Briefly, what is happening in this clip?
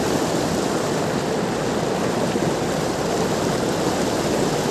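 Steady rush of river water tumbling over rocks in rapids.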